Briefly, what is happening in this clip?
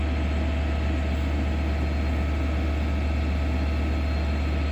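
Long Island Rail Road diesel locomotive standing at the platform with its engine running: a loud, steady low hum with a constant whine above it.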